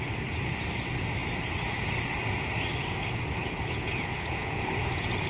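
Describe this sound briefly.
Steady natural outdoor ambience of the bush: a continuous high hum over a low rumble and hiss.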